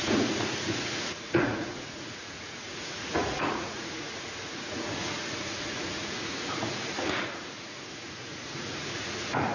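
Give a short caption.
Profile wrapping machines running on a factory floor.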